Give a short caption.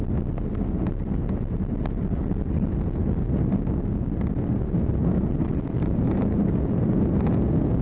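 Airbus A340-300 cabin noise heard from a window seat while taxiing: a steady low rumble of the four CFM56 engines and the rolling wheels, with a few faint ticks.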